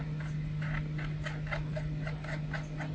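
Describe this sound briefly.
Hard plastic clicks and taps from DJI FPV Goggles V2 being handled and turned over, coming in two bunches of quick clicks, over a steady low hum.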